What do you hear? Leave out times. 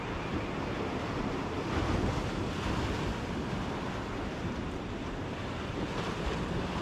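Ocean surf washing and breaking against rocks, with wind buffeting the microphone.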